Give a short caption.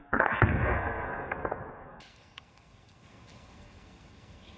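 AGT Vixen PCP air rifle firing: a sharp pop with a brief ring.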